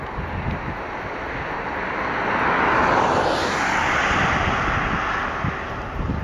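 Twin General Electric GE90 turbofan engines of a Boeing 777-300ER at takeoff power during the takeoff roll: a loud, steady jet rush that grows to its loudest about halfway through, then eases slightly.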